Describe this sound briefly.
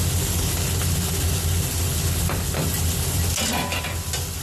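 Whelk meat and baby corn sizzling steadily in hot oil in a skillet, over a steady low hum. Scattered sharp clicks of utensils against the pan come through at several points as the pieces are stirred.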